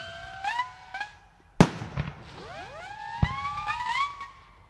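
Fireworks display: several whistling fireworks sound at once, each whistle rising in pitch and then levelling off. A sharp bang of a shell bursting comes a little under two seconds in, and another at the very end.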